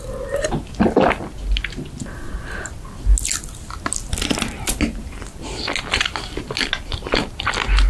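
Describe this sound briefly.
Close-miked chewing and wet mouth sounds of someone eating soft chocolate sponge cake with whipped cream: a steady stream of short smacks and clicks.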